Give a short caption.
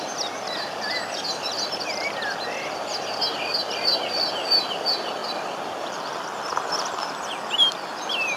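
Common linnets singing: a continuous twittering of short high chirps and rapid trills, over a steady background hiss.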